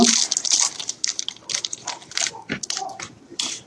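Trading-card pack wrapper crinkling and cards being handled as a pack is opened: a busy run of small, quick crackles and ticks.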